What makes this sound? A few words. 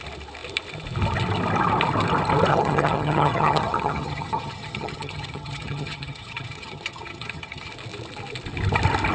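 scuba bubbles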